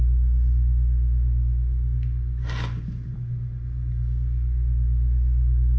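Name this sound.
rumble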